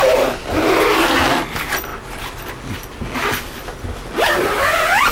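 Zipper being drawn along a canvas window panel in a pop-up camper roof to close it, in two zipping runs: one about a second in and a second near the end that rises in pitch.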